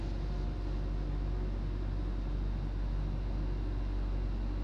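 Steady low hum of background room noise, unchanging throughout, with no distinct strokes or marker squeaks standing out.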